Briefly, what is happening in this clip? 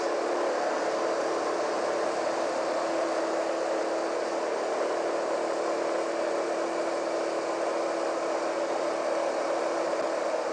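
Honda PCX scooter riding along, with steady wind and road noise rushing over the handlebar-mounted camera and the scooter's engine humming steadily underneath.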